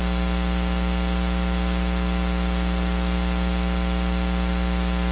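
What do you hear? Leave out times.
Steady electrical mains hum: a low hum with a row of higher overtones and a faint hiss over it, unchanging.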